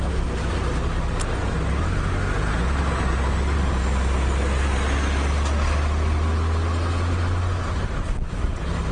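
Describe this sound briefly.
Honda Gold Wing GL1500 flat-six engine running while riding in town traffic.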